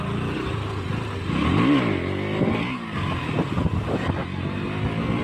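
KTM Duke 200's single-cylinder engine running as the bike rides at low speed. It is revved up and back down sharply about one and a half seconds in.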